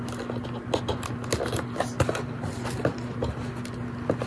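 Scattered faint clicks and taps, irregularly spaced, as a doll and its plastic packaging pieces are handled and unfastened.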